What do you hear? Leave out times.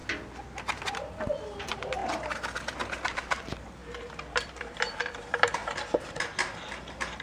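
Quail dust-bathing in a tray of sand: rapid scratchy ticking and rustling of sand and grit, with a few soft calls sliding in pitch from the birds.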